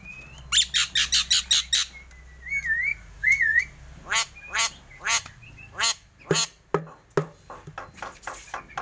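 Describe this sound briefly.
Caged Javan myna calling. Bursts of harsh, rapid rattling squawks alternate with wavering whistled phrases that slide up and down in pitch.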